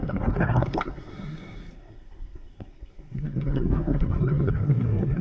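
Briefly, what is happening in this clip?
Scuba diver's regulator breathing underwater.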